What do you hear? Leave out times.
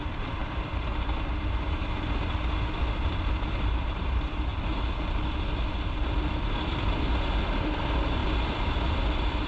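Motorcycle on the move, its engine running steadily under a heavy low rumble.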